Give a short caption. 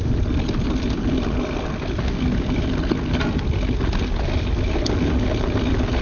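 A mountain bike rolling fast down a dirt single-track strewn with leaves: a steady low rumble of tyres and wind on the microphone, with occasional knocks and rattles from roots and rocks.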